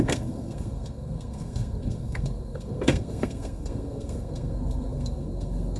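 Car engine running at a low idle, heard from inside the cabin, with a few short clicks and knocks, the sharpest about half a second and about three seconds in.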